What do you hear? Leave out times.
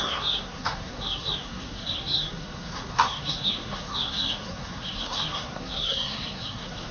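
Cat eating dry kibble from a metal bowl.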